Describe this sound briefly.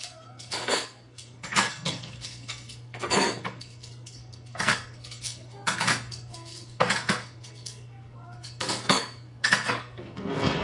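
Clean cutlery and dishes clinking and clattering as they are put away into a kitchen drawer, an irregular run of sharp clinks.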